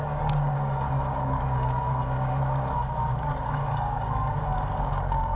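ATV engine running steadily at a low, even speed on a rocky dirt trail, with a brief knock of loose stone about half a second in.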